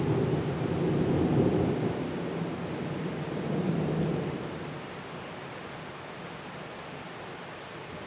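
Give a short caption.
Heavy rain pouring down with a steady hiss.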